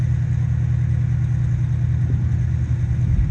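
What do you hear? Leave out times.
An engine idling steadily with a low, even hum.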